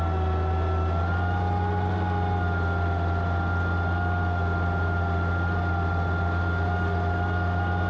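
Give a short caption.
Oliver 77 tractor's six-cylinder engine running steadily while pulling a plow.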